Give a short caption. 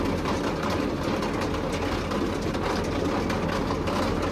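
Tractor engine running steadily while a silage feed-out wagon runs, its conveyor spilling grass silage out the side, with a constant clattering rattle of chain and metal over the engine.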